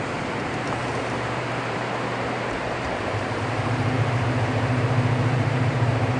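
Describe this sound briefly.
The 1933 Frigidaire's refrigeration condensing unit, a compressor driven by a repulsion-induction motor, running steadily under its refrigerant charge with a low electric hum over a steady hiss of rain.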